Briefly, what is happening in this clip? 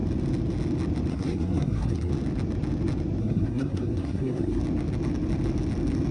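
Steady cabin roar inside a Boeing 737 airliner in flight: engine and airflow noise, heavy in the low end.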